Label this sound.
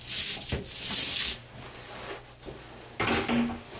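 paint roller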